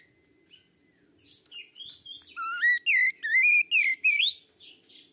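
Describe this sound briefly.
Oriental magpie-robin (kacer) singing loudly.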